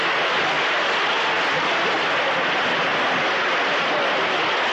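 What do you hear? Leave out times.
Concert audience applauding, dense and steady throughout.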